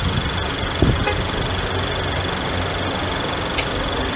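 Car engine idling steadily while it charges a dead semi truck's batteries through jumper cables, with one sharp knock about a second in.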